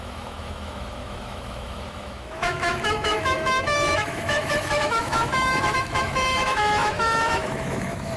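Truck engine running steadily, with a horn sounding a quick string of honks at changing pitches, like a tune, for about five seconds starting near two and a half seconds in. A sharp click comes near the end.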